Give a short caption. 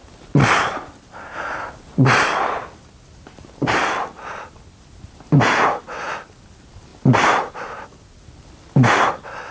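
A man's forceful breathing under load.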